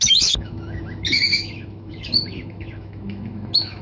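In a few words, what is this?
bird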